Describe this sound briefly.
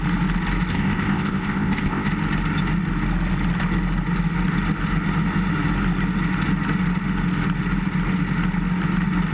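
Engine of a snow-plowing vehicle running steadily at an even pitch, with no clear revving or pauses.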